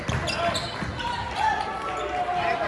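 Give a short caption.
Basketball bouncing on a hardwood gym floor during a game, with spectators talking and calling out around the microphone.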